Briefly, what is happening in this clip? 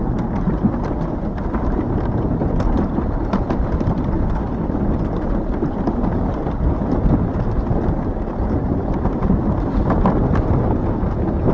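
Wind buffeting the microphone of a rider on a moving Hiboy S2 Pro electric scooter, mixed with tyre and road noise: a steady, loud low rumble with no let-up.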